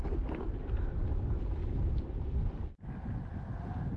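Wind buffeting the microphone of a camera carried on a moving scooter: a steady low rumbling noise, cut off for an instant about three seconds in.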